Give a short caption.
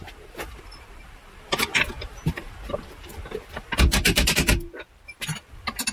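Irregular metallic clicks and clinks of hand tools at work on the car's suspension.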